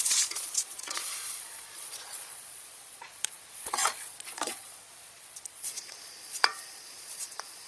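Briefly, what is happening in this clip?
Lemongrass stalks and root slices cut with a large knife and dropped into water in a steel wok.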